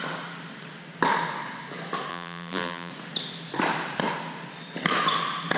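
Pickleball rally: about seven sharp pops of paddles striking a plastic pickleball and of the ball bouncing on the court, a second or less apart, each echoing in a large gym.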